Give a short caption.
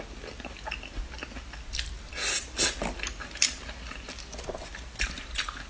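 A person biting and chewing fried skewered food close to the microphone: irregular crunchy bites come in bouts, with chewing between them.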